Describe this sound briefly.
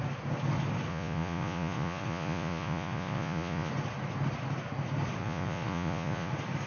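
Old car engine idling steadily while it warms up after sitting unused, a steady low running note with no change in speed.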